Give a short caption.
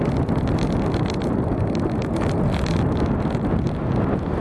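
Wind buffeting the microphone of an SJ5000X action camera on a moving bicycle: a loud, steady rumbling rush.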